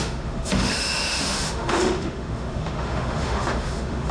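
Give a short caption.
Metal muffin tins being scrubbed with a scouring pad and knocked against a stainless-steel sink: repeated scraping and clattering over a steady low machine hum.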